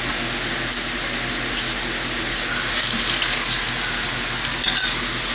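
Nestling bird giving three thin, high peeps about a second apart, each rising and then falling, followed by a few light clicks near the end.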